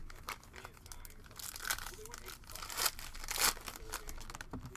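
Foil trading-card pack wrappers crinkling and tearing open in the hands, in a few short sharp crackles.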